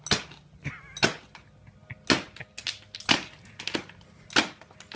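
Demolition hammer chiselling into a concrete patio: sharp cracking blows about once a second over a steady low hum.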